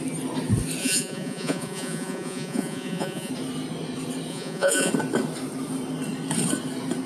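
Light clinks and knocks of painted bowls and their lids being handled and set down in a metal serving tray, a few scattered taps with the loudest clink about five seconds in, over a faint steady hum.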